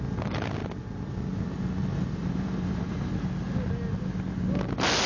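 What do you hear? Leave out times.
Ultralight aircraft engine and propeller droning steadily in flight, with wind buffeting the microphone.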